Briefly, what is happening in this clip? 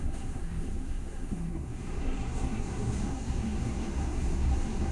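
Stadler Citylink tram-train running between stops, heard from inside the passenger saloon: a steady low rumble from the running gear with a faint, even hum of tones above it.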